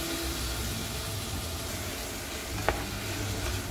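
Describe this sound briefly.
Sliced sausage and onion sizzling as they fry in a pot, stirred with a wooden spatula that clicks against the pot now and then.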